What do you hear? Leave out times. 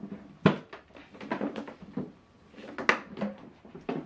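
Handling noise from a flat-screen TV and an HDMI cable being moved about on a table: scattered knocks, clicks and rustling.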